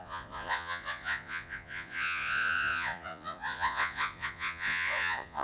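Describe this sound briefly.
A person laughing in quick, choppy bursts.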